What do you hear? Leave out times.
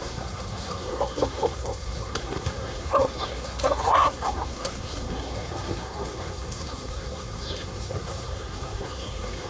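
Free-ranging chickens clucking on and off.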